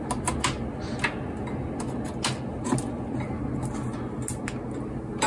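A few scattered light plastic clicks and knocks as a repaired USB plug is pushed into a USB hub and its cable handled.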